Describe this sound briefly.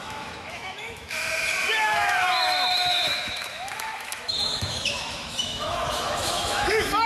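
Live basketball play in a reverberant gym.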